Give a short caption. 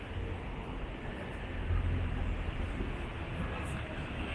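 Road traffic on a busy city street.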